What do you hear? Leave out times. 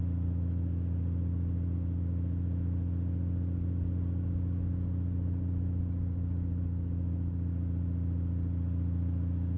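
Honda Valkyrie F6C's 1520 cc flat-six engine running steadily under light throttle at a slow cruise, heard close from the handlebars.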